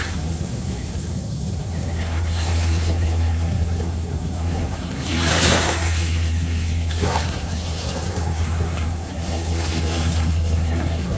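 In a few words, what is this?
waves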